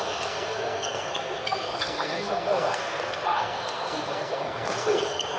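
Badminton rally: racket strokes striking the shuttlecock about once a second, court shoes squeaking on the floor, and voices in the background.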